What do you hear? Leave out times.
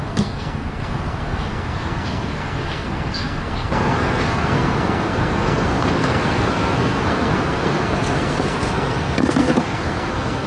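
Hard plastic cooler being handled.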